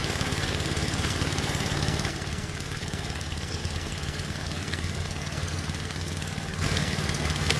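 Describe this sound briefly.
Small electric motor whirring steadily as it belt-drives a miniature water pump, with water spraying and splashing into the model paddy.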